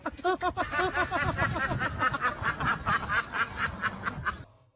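Ducks quacking in a rapid, continuous run of about five quacks a second, which cuts off abruptly near the end.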